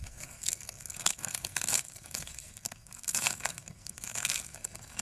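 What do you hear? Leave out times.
Dry and green palm leaves rustling and crackling as they are handled and squeezed into a bundle and bound with cord to make a smoke torch, in irregular swishes with several louder crinkles.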